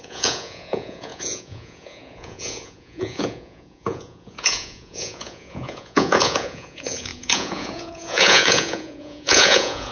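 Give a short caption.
Wooden fingerboard ramps and obstacles being moved and set down on a wooden table.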